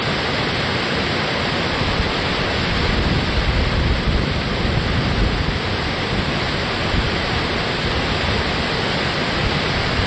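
Water rushing steadily over a low concrete river dam, a continuous even roar of falling water.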